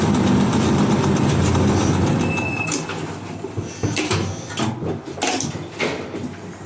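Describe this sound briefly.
A 1961 Schindler elevator running.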